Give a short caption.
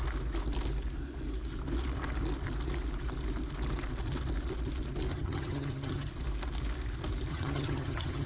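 A mountain bike being ridden along a dirt trail: a steady low rumble of tyres and wind buffeting the microphone, with scattered clicks and rattles.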